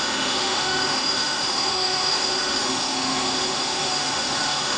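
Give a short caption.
CopterX 450 Pro electric radio-controlled helicopter hovering, its motor, drive gears and rotor blades giving a steady whine that holds one pitch throughout.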